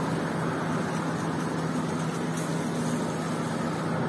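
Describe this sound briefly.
Steady rush of a strong hose jet spraying water onto a soaked, foamy wool rug, over a steady motor hum.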